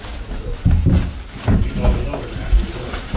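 A few dull thumps and knocks as furniture is carried through a hallway, about a second apart, with faint voices in between.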